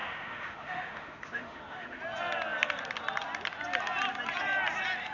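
Overlapping distant shouts and calls from players and sideline teammates on an open field, with no words clear, and a few sharp clicks about halfway through.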